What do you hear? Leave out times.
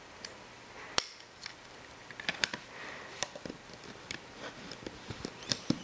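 Hands working stretched rubber bands off a clear plastic Rainbow Loom with a plastic hook, giving scattered light clicks, taps and small rubbery scrapes at irregular intervals. A faint steady low hum sits underneath.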